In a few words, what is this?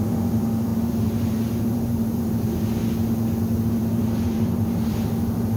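spray gun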